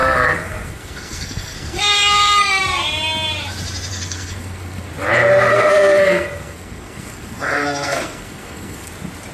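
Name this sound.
sheep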